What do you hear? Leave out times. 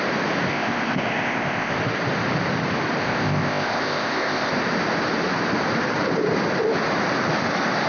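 Small surf breaking and washing up a sandy beach.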